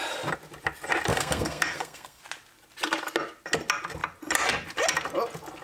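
Irregular knocks, clinks and scrapes of metal as the rear half of an aluminum NP242 transfer case is worked up and off the front half and its drive chain.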